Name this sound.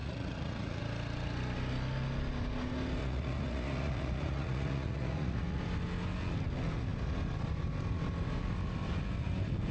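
motorcycle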